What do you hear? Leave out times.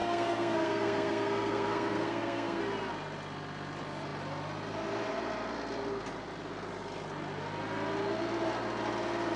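TYM compact tractor's diesel engine running steadily, its pitch dipping and rising again a few times.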